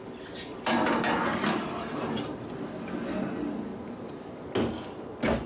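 A glass baking dish is set down on a metal oven rack with a clatter and a short rattle about half a second in. Near the end come two sharp knocks as the oven is closed up.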